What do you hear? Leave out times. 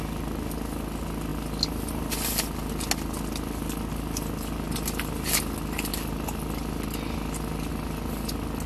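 Chewing and biting into a soft taco close to the microphone, with small wet clicks, over the steady hum of a car.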